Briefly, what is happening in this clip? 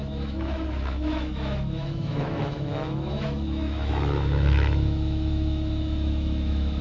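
Align T-Rex 700X electric RC helicopter in flight: rotor blades whirring at high headspeed over a steady high motor whine.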